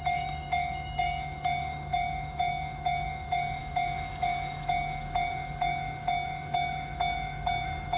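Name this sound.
level crossing bell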